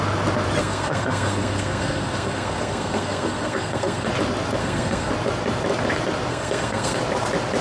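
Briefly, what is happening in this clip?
Flat-blade screwdriver turning the screw of an old cable clamp on a metal thermostat box: small, irregular metal clicks and scrapes, with a few sharper clicks, over a steady background hiss.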